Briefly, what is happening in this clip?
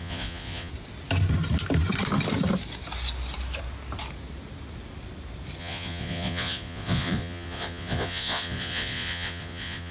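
Scissors snipping a strip of old book paper, with faint paper rustling and handling in between.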